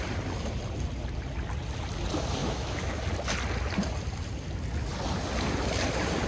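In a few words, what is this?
lake waves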